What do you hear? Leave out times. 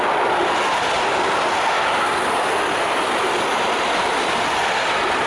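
Container freight train passing close by at speed: flat wagons loaded with shipping containers rolling on the rails, a loud, steady noise of wheels and running gear.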